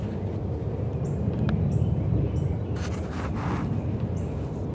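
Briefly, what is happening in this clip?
Small birds chirping, short high chirps again and again over a steady low rumble.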